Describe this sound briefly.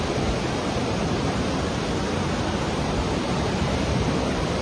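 Steady rushing of a river in flood, its muddy torrent running high through its channel.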